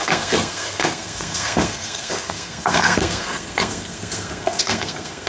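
A spatula stirring and scraping thick coconut masala paste around a nonstick pot as the masala is sautéed, with short soft scrapes and knocks at an uneven pace.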